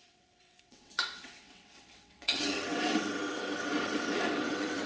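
A vertical slow juicer is switched on about two and a half seconds in and runs with a steady motor hum. A single knock comes a little over a second in.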